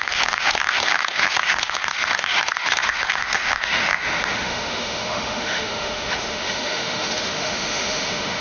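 Audience clapping and applauding, which stops suddenly about four seconds in. What remains is a steady hum with a faint held tone.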